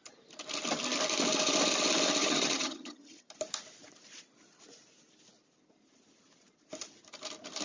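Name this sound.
sewing machine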